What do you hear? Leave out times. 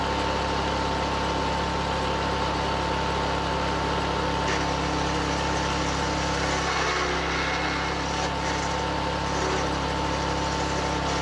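Engine of a log-sawing machine running steadily.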